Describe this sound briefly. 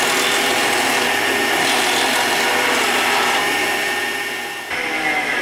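Electric jointer (surface planer) running loud and steady as a wooden drum stave is pushed across its cutterhead, planing the stave's edge.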